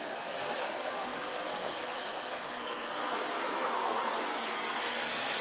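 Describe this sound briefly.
Steady rush of tyre roar and wind from under a moving Jeep Wrangler LJ Unlimited Rubicon's front axle, heard from a microphone right by the wheel.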